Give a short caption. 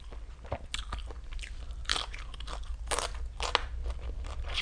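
Close-miked chewing and crunching of salt-and-chili grilled shrimp: irregular crisp crackles and wet mouth sounds, with a low steady hum underneath.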